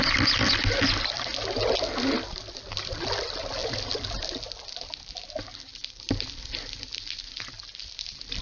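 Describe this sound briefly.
Underwater sound from a speargun-mounted camera as the diver handles the gun's shooting line.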